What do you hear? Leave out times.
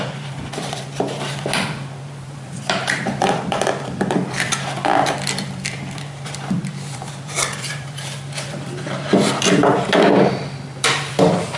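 Handling of a cardboard VR viewer and a smartphone: irregular taps, knocks and scrapes as the phone is slid into the cardboard and the flaps are folded and moved on a table, over a steady low hum.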